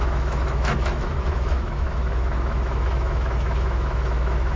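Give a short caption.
UTB 650 tractor's four-cylinder diesel engine running steadily at low revs.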